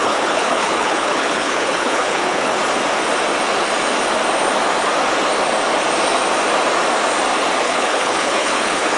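Boeing 747 jet engines running steadily on the ramp: an even rushing noise with a thin high whine over it.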